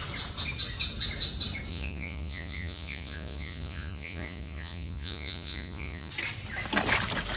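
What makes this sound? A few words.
bird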